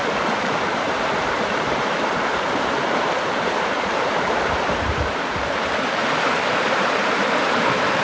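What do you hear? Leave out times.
Shallow river water running over rocks in riffles: a steady rushing that grows louder in a few steps.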